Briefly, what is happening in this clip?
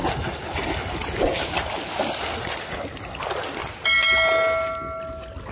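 Water sloshing and splashing around people wading in shallow muddy water, in uneven waves with scattered small knocks.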